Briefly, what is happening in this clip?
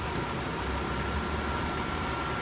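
Steady low rumble of a truck's engine and tyres heard from inside the cab as it moves slowly, with a thin steady whine above it.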